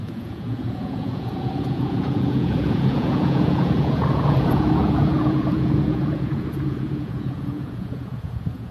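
A motor vehicle passing on the road: its engine hum grows louder to a peak about halfway through and then fades away.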